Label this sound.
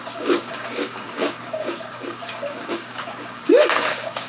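chewing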